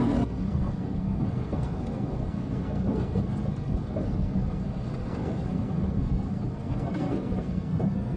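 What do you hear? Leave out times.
Outboard motor boat engines running at speed, their steady drone mixed with wind buffeting the microphone and rushing water.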